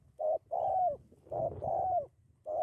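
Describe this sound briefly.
Spotted dove cooing.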